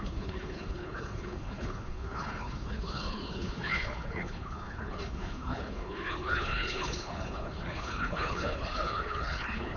Ernst-Busch-Straße, Berlin, Deutschland - housing project, yard ambience
Evening ambience, yard between houses. Since September 2017, around 450 refugees have been living in the residential building, including families with children and single travellers. The local operation is organised by the Stephanus Foundation, which supports the people with a facility management and local social workers.
(SD702, DPA4060)
1 September 2019